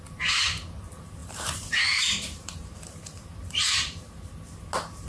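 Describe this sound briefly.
Double-sided tape being peeled off its roll or backing strip.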